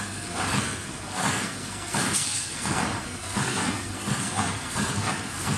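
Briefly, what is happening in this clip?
Cable tray roll forming machine running as perforated steel sheet feeds through its forming rollers: a steady mechanical hum with a high whine and irregular metallic clatter.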